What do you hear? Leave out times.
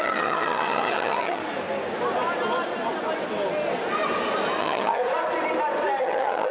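Many voices at once in an indoor swimming-pool hall, with spectators talking and calling out over each other in a steady babble throughout a swimming race.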